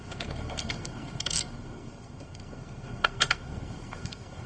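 Small clicks and taps of a T-handle hex key working the skid-plate bolts out of a Sur Ron Light Bee electric dirt bike: a few light clicks near the start, a short cluster at about a second and a half, and another cluster at about three and a half seconds.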